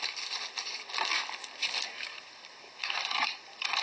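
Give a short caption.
Thin plastic wrapping crinkling and tearing as it is cut and pulled open with a utility knife, in irregular bursts of crackle.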